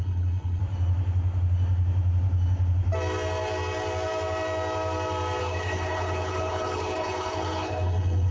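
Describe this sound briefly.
Diesel freight locomotive's air horn sounding the grade-crossing warning as the train approaches.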